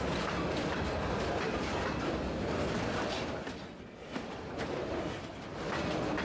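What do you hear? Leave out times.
Freight train cars rolling past.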